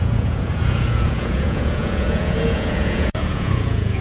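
A small motorcycle engine running steadily while riding in traffic, heard with road and wind noise. The sound breaks off sharply about three seconds in, then the low rumble carries on.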